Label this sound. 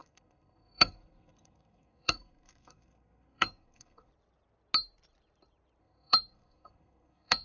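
hammer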